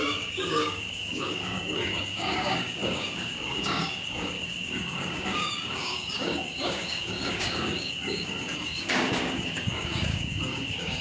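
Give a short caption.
Several rabbits eating grain from a plastic bowl, with many small irregular crunching clicks and scrapes from chewing and from paws shifting on the wire-mesh cage floor. A steady high-pitched tone runs underneath.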